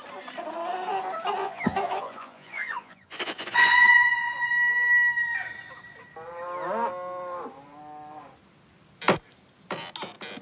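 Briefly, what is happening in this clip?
Hens clucking in many short, overlapping bursts. Later comes one long held call.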